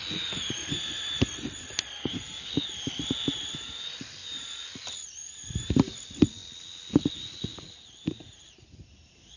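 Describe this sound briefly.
Kyosho Blizzard radio-controlled snowcat driving through snow.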